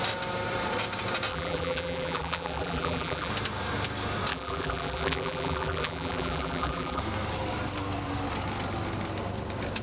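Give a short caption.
Cessna 172's engine and propeller running in the cabin.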